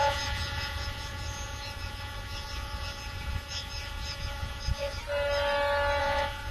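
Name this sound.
train horn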